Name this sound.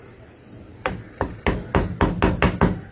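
carving chisel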